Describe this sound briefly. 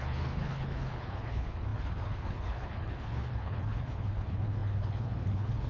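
Steady city traffic noise, mostly a low rumble.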